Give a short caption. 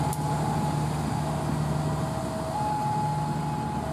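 CC 201 diesel-electric locomotive (a GE U18C) running steadily as it moves a rake of coaches at shunting speed. Sharp clicks come now and then, from the wheels passing over rail joints.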